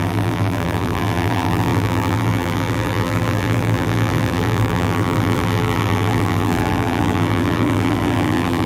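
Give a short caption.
Volvo tractor unit's diesel engine running steadily while pulling a giant excavator on a lowboy trailer, a load heavy enough to lift the truck's front wheels.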